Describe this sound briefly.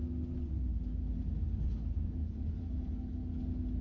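ADL Trident 2 double-decker bus heard from inside the saloon while under way: a steady engine and driveline drone with a held hum.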